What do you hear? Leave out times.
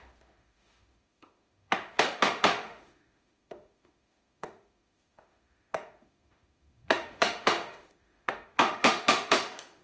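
A chisel being struck repeatedly to chop a mortise about an inch deep into a wooden leg.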